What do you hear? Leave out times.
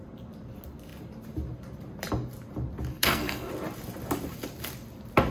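Handling noises from unpacking a tablet case.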